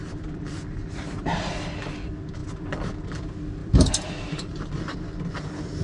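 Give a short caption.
Scattered clicks, taps and knocks of hands and tools at work, over a steady low hum.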